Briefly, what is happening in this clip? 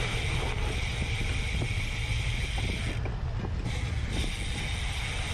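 Cyclocross bike ridden hard over rough ground, with a steady low rumble of wind and terrain on the camera.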